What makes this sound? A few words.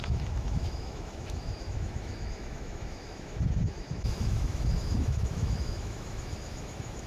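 cricket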